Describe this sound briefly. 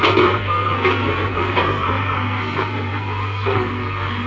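Small tracked excavator's diesel engine running steadily under load while its steel bucket scrapes and digs into a loose soil mound, with frequent knocks and clanks from the bucket and arm.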